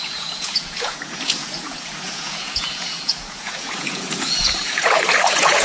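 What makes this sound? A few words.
bird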